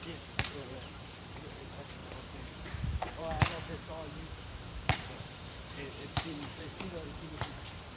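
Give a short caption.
Basketball bouncing on an outdoor hard court.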